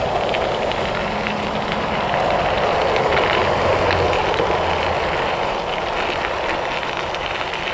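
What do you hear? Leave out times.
Mountain bike rolling along a trail, heard from a handlebar-mounted camera: a steady rush of wind on the microphone and tyre noise, with occasional sharp ticks from bumps.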